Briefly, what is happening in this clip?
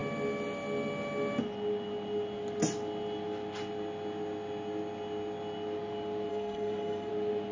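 Stepper motors of a Proffa 2000 gantry pick-and-place robot driving its axes.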